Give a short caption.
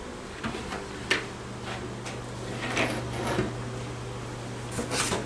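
Short knocks and rattles of a plug-in thermostat controller and its power cords and plugs being handled and set down on a steel welding table, a handful of separate clatters over a steady low hum.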